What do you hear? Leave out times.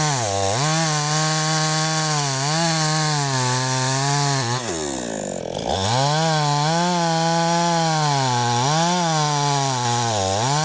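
Hyundai 45cc two-stroke chainsaw at full throttle cutting through a log round, its engine pitch dipping and recovering as the chain loads up in the wood.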